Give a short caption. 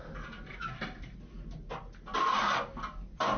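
Repeated rasping scraping strokes.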